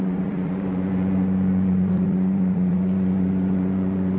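Steady, loud drone of a large ship's machinery heard inside the cargo hold: one deep, unchanging tone with overtones.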